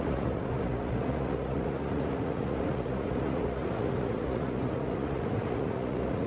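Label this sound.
truck engine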